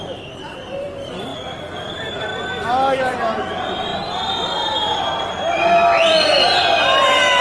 Rue Gambetta, Saint-Étienne, France - St-Etienne (42000)
St-Etienne (42000)
Manifestation des "Gilets Jaunes"
quelques slogans